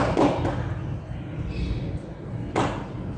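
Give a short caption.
A few sharp knocks with a short echo over a faint low background.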